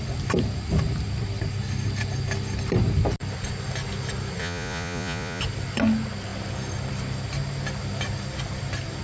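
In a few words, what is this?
wood chopping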